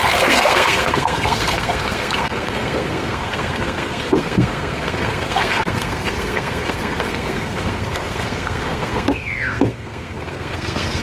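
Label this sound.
water splashing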